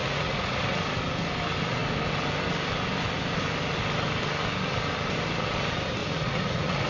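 Heavy off-road truck's engine running steadily under load while it wades through deep river water, with the rush of water churned up around the cab and wheels.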